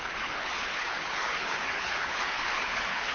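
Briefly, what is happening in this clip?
Concert hall audience applauding after an orchestral piece.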